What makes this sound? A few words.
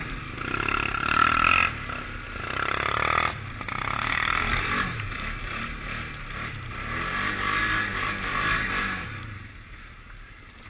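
ATV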